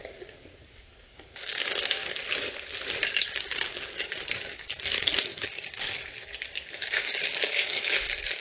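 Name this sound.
plastic packaging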